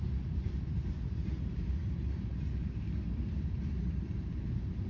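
Freight train of covered hopper cars rolling past: the steady low rumble of steel wheels on the rails.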